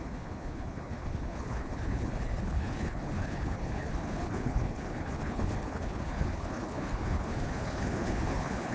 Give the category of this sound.
Soundscapes > Nature